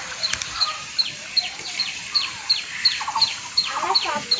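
Bird calls: a short, high, falling peep repeated steadily about three times a second. Lower calls from fowl join in during the last second and a half.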